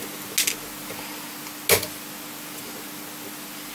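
Flush side cutters snapping through the blue plastic case of a polyester film capacitor: a small click about half a second in, then one sharp crack just before two seconds as the case gives way.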